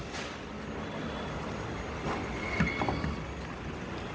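A few short metallic knocks from a steel tyre lever against a truck tyre and steel wheel, the loudest about halfway through, over a steady low rumble.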